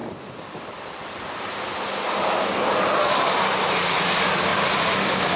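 Passenger train passing at speed close by: a rushing of wheels and air that builds over the first few seconds, peaks as the carriages go by, and then holds, over a steady low hum.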